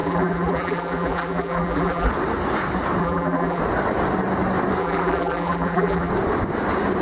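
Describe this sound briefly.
Oil train tank cars rolling past close by: a loud, steady rumble of steel wheels on rail, with a clickety-clack over the rail joints.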